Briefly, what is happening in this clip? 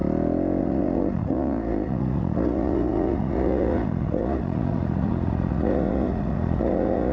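Honda CRF250R single-cylinder four-stroke motocross bike engine under hard riding. The engine pitch climbs and drops again and again as the throttle is opened and chopped through the track's jumps and corners.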